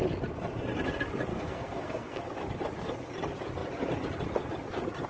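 A small fishing boat's motor running steadily, heard as a rough, continuous noise with water and wind mixed in.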